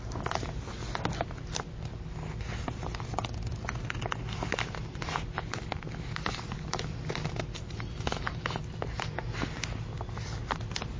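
Thin plastic sheeting crinkling as fingers work the torn edge of the wrap on a carpet roll: irregular sharp crackles, a few louder ones near the middle, over a low steady hum.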